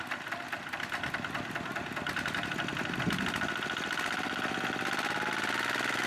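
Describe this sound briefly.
Walking tractor's single-cylinder diesel engine running under load while hauling a loaded trailer.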